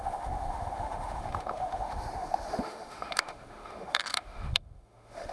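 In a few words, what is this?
dog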